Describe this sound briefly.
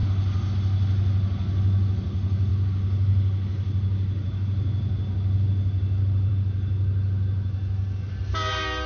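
A BNSF diesel freight locomotive approaches, its engine giving a steady low rumble.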